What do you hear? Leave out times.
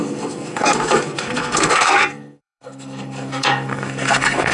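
An open-end wrench clinking and rattling against the metal fittings and sheet-metal housing of a Suburban SF-30 RV furnace as a fitting is loosened: a run of sharp, irregular metallic clicks and clatters.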